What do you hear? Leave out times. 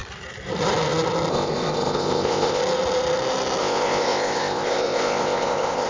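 A motor running at a steady speed.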